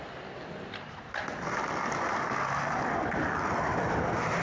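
Skateboard wheels rolling over rough pavement, a steady rough noise that grows louder after a sharp knock about one and a half seconds in.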